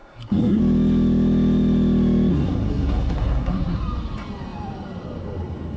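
CFMoto 1000 ATV engine running while riding, starting abruptly about half a second in with a steady note. About two and a half seconds in the note turns rougher and glides downward, fading to quiet near the end.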